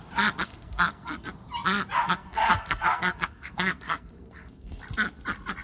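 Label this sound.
duck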